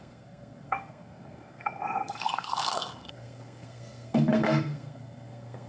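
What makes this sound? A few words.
crockery and pouring water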